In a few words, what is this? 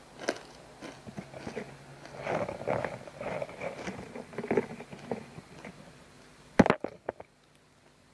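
chewing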